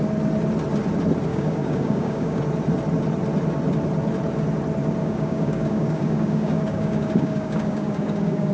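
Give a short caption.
1928 Graham Brothers delivery truck's engine running steadily as the truck drives along.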